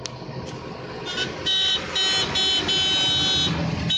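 Vehicle horn honking in a quick series of short blasts with one longer one, starting just over a second in.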